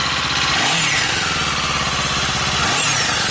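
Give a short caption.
Kawasaki Z500's parallel-twin engine idling.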